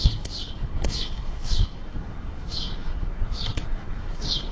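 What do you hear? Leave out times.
A small bird chirping repeatedly.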